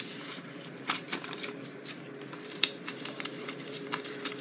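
A hand rummaging through small items in a plastic basket: faint, irregular clicks and rustles as things are picked up and moved about.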